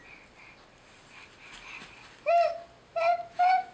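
An infant making short high-pitched squeals: three quick squeaks in the second half, each rising and falling in pitch.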